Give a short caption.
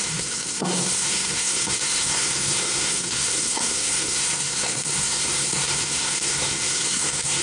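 Garlic, scallion and chili sizzling in hot oil in a nonstick pan, stirred with a silicone spatula, with small ticks from the stirring.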